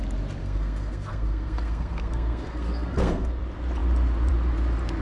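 A cat eating wet food close to the microphone, chewing and lapping with faint small clicks over a steady low rumble. A short loud thump comes about three seconds in.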